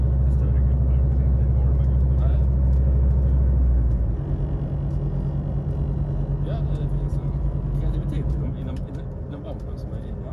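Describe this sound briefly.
Bus engine and running noise heard from inside the cabin while driving, a loud steady low drone.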